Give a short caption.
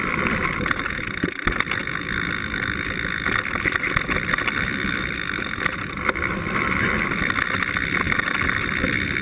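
Mountain bike rolling fast down a dirt trail, heard through a GoPro clamped to the seatpost: a steady rush of tyre and trail noise with constant small rattles and knocks from the bike.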